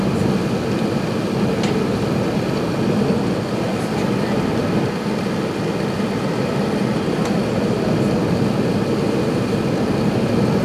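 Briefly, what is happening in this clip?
Steady cabin noise inside an Airbus A380 in flight after take-off.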